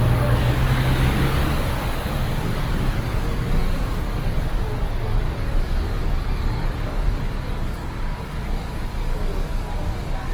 綠川東街, Taichung City - Shop with visitors
Walking on the streets, Traffic Sound, Shop with visitors